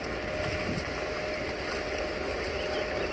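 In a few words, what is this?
diesel locomotive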